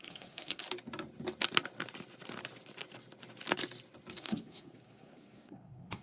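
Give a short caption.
Vinyl stickers being peeled off a glossy backing sheet by hand and pressed onto paper: crackly peeling and crinkling in uneven bursts.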